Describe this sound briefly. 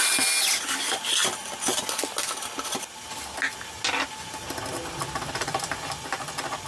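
Benchtop drill press boring into plywood with a 25 mm Forstner bit.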